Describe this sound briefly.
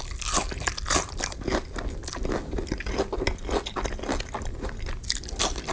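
Close-miked eating: crunchy bites and wet chewing of fried fast food, in irregular crackling bursts.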